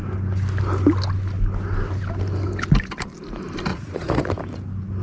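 Light water splashes and handling noises as a small smallmouth bass is held at the water's surface, with scattered clicks from the fishing rod and reel and one sharp knock about two and a half seconds in, over a low steady hum.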